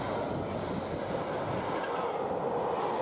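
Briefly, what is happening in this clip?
Diesel-hauled container freight train passing through the station at speed.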